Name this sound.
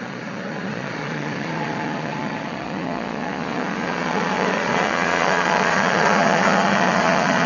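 tractor engine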